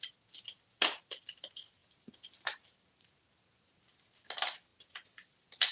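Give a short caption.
African grey parrot's beak working at a toy credit card and its cover, pulling and tearing at it: irregular sharp clicks and short scratchy rasps, scattered with gaps of near silence between them.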